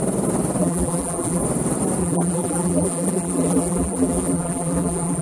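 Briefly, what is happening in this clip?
Airbus H125 helicopter running on the ground close by, its Arriel turboshaft and turning rotor making a steady loud noise with a thin high turbine whine over it.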